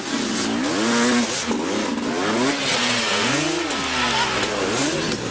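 Enduro dirt bike engine revved hard over and over, its pitch rising and falling in quick, irregular swings as the throttle is opened and shut.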